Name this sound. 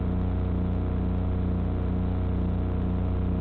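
drone motors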